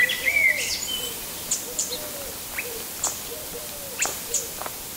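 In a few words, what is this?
bird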